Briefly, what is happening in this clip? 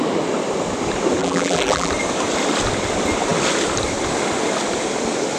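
Mountain stream rushing steadily over a shallow rocky riffle, running high after heavy rain.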